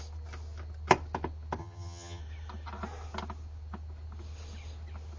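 Plastic golf-cart dash console being pressed into place and screwed down: scattered clicks and knocks of the panel and screwdriver, the sharpest about a second in, over a steady low hum.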